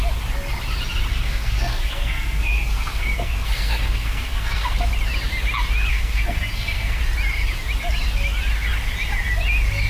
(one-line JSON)
{"date": "2021-06-26 20:51:00", "description": "20:51 Berlin, Buch, Moorlinse - pond, wetland ambience", "latitude": "52.63", "longitude": "13.49", "altitude": "51", "timezone": "Europe/Berlin"}